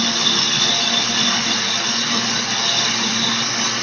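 Countertop blender motor running steadily while cooking oil is drizzled in through the lid, blending milk and garlic into a thick garlic cream.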